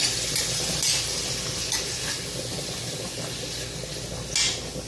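Shrimp sizzling in melted butter in a stainless steel pan while a metal spoon stirs them, scraping and clinking against the pan. There are a few sharp clinks, the loudest about a second in and near the end.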